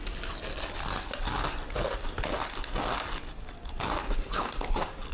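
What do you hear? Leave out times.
Close-miked crunching and chewing of Balaji potato chips, bite after bite.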